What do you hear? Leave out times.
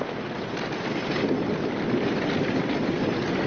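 Wright R-3350 18-cylinder radial piston engines of a Lockheed Super Constellation running together with a steady drone.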